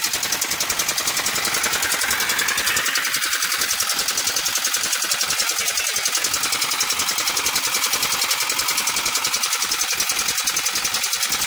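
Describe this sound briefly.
Boat engine running steadily, a fast, even beat of strokes.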